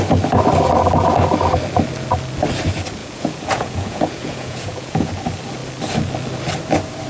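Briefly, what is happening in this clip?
Hands rolling a coil of air-drying clay back and forth on a wooden tabletop: a quick rubbing patter of palms on clay and wood.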